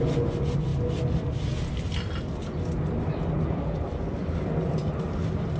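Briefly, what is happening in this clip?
Steady low rumble of background noise, with scattered soft clicks and rustles as a rag wipes around the rear differential's filler plug.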